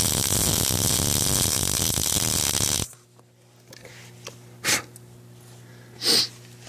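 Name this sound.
MIG welder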